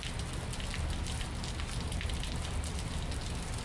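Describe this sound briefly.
Steady rain falling on wet pavement and a puddle, a dense, even spray of many small drop impacts.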